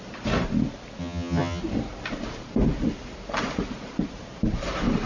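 Snow shovel working through deep snow: a series of irregular scrapes and thumps of the blade, roughly one every second.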